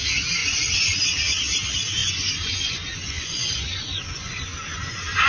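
Rainforest bird chorus: many birds chattering and calling together at high pitch, with one short, harsh squawk near the end.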